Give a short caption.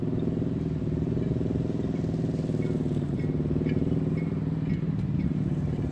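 An engine running steadily at an even pitch.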